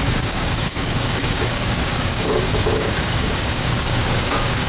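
Fried taro root pieces being dropped by hand into a steel kadhai of masala: a few faint soft taps and clicks over a low steady background.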